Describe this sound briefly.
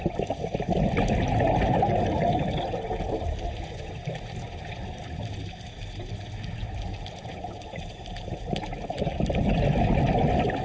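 Underwater recording from a scuba diver.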